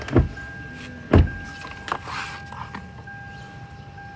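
Two sharp knocks about a second apart, the second louder, as the open driver's door of a Lexus sedan is handled at its inner panel, with a faint steady high tone underneath.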